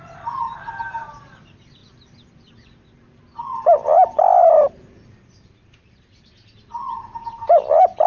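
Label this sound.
spotted dove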